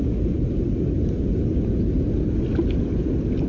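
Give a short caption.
Steady low rumble of a shallow, rocky stream's flowing water, with a few faint ticks now and then.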